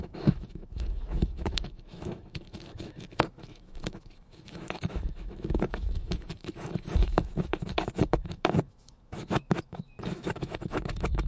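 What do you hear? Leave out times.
Stepped drill bit turned by hand in a hole in an RV's outer wall, scraping and clicking irregularly as it widens the hole.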